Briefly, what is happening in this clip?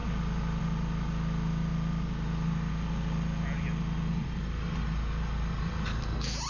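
Small gasoline engine of a Graco line striper running steadily.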